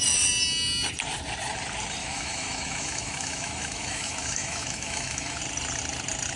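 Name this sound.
fishing reel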